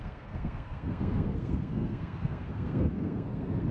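Strong wind buffeting the camera's microphone: a loud, gusty low rumble that builds about a second in.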